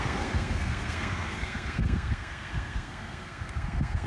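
Chevrolet 454 big-block V8 with a Quadrajet carburettor idling, a low steady rumble, with a single thump about two seconds in.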